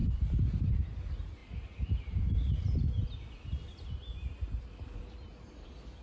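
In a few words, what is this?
wind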